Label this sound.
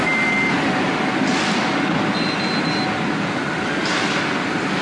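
car engine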